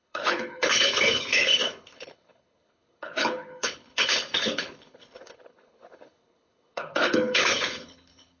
parking place at super market.
stafsäter recordings.
recorded july, 2008.